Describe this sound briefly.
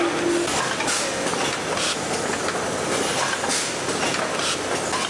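Ice cream cup-filling line running, a steady mechanical clatter full of clicks and knocks from the conveyor and filling heads.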